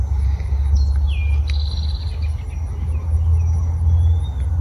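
Low, uneven wind rumble on the microphone, with a few short bird chirps about a second in and one rising chirp near the end.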